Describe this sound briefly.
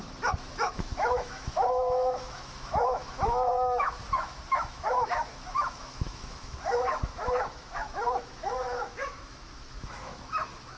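Dogs barking and yipping in play.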